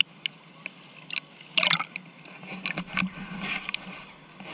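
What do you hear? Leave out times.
Sea water splashing and sloshing close by.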